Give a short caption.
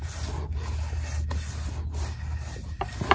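Sticky lint roller rolled and rubbed over the inside of a leather handbag, a noisy rubbing in irregular strokes with small clicks as the bag is handled.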